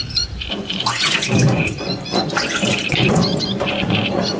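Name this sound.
knife sharpening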